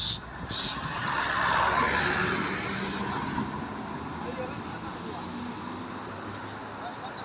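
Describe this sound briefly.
A car passing on the road.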